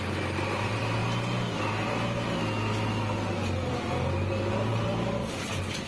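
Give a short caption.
JCB backhoe loader's diesel engine running steadily.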